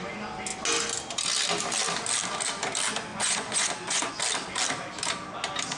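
Hand socket ratchet clicking in quick, even strokes, about three a second, as it loosens the nuts of an exhaust pipe clamp. The clicking starts about a second in.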